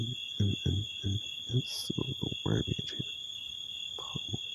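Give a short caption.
A steady high-pitched trill runs in the background throughout.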